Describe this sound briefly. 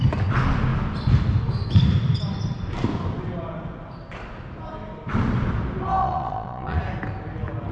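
Doubles badminton play on a wooden sports-hall floor, echoing in the large hall: repeated sharp racket strikes on the shuttlecock, thudding footsteps and short high shoe squeaks.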